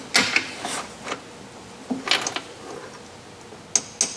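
Scattered sharp metallic clicks and ticks as a reamer in a lathe tailstock is worked by hand into a steel plate held in the chuck. The loudest are three quick ringing clicks near the end.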